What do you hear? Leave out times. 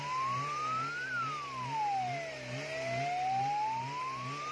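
Rescue truck siren wailing.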